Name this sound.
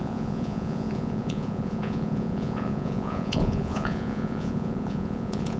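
mouse click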